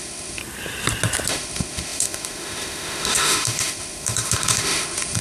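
Typing on a laptop keyboard: faint, irregular key clicks starting about half a second in, coming in short clusters and busier near the end.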